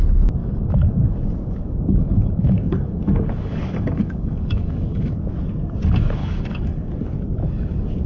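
Water washing against a sea kayak's hull, with scattered small knocks and clicks and a couple of brief hissing swells of water.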